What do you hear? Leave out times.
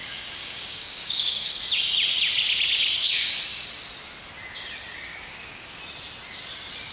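Wild birds calling and singing.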